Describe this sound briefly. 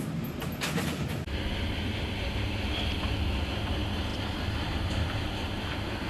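Steady rumble of a train carriage in motion, heard from inside.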